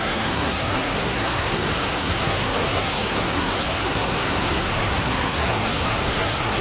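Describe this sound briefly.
Steady, even pink-type noise, an unbroken hiss across the whole range with no change in level or texture.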